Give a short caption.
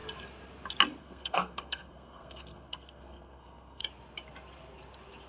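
A person eating noodles with wooden chopsticks: chewing, with irregular sharp clicks and taps.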